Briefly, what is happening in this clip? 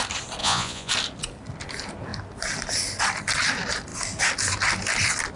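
Scissors cutting through thin pattern paper.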